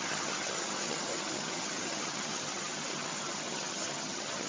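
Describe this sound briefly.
Plastic-flake color sorting machine running: a steady, even hiss, strongest in the highs, growing slightly louder over the stretch.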